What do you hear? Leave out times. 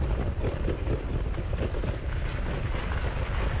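Wind buffeting the camera microphone on a fast mountain-bike descent of a dirt trail, a heavy low rumble, with the bike's tyres and frame clattering over bumps.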